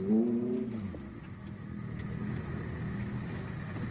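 A motor vehicle's engine passing close by, its pitch falling about half a second in, then a steady engine hum over street background noise.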